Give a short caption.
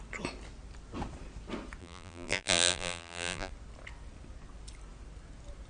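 Close-up chewing sounds of durian being eaten.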